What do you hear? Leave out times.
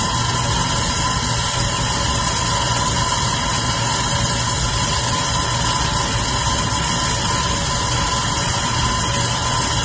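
Red metal electric fan running steadily: an even motor hum with the rush of moving air.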